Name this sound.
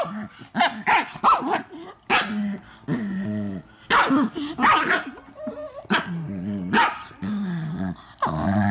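dog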